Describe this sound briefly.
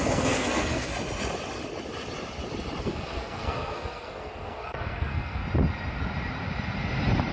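Airbus A320-family twin-jet airliners passing low on final approach with gear down, their engines giving a steady, loud jet rush with a faint whine. The sound changes abruptly several times as separate passes follow one another.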